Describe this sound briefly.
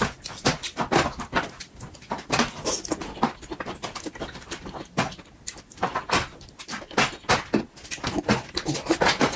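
Close-miked mukbang eating sounds: wet chewing and smacking, slurping of food drawn from a bowl with chopsticks, and clicks of chopsticks against the bowl. The sounds come as a dense run of sharp clicks, with louder slurps several times.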